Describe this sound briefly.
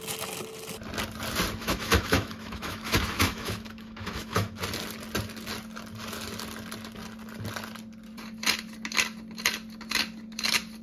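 A knife chopping on a cutting board.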